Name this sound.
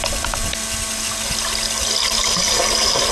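water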